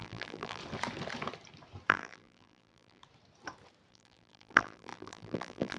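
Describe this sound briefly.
Thick batter being stirred with a spatula in a stainless steel bowl: irregular wet squelching and scraping, with a few sharp knocks against the bowl, four of them standing out.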